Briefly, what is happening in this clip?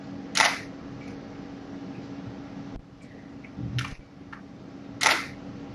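Camera shutter sounds as pictures are taken.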